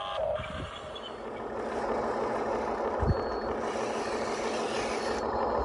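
Radio-controlled model bulldozer running steadily as it pushes dirt with its blade, with one sharp knock about three seconds in.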